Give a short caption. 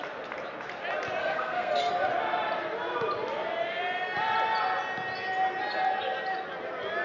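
A basketball bouncing on a gym floor, with voices echoing in a large hall.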